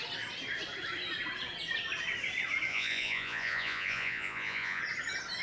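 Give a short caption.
Several caged songbirds singing at once, a dense overlapping mix of whistles, chirps and rapid chatter.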